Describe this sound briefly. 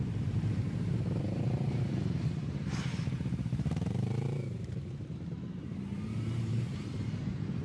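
Several sportbike engines revving and accelerating away one after another, the pitch rising and falling with each throttle blip and gear change.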